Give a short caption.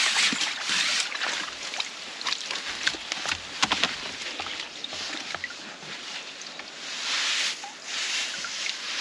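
Water splashing and sloshing as a hooked fish is drawn into a landing net and the net is lifted from the lake, in a few surges. A few sharp clicks from the tackle break through.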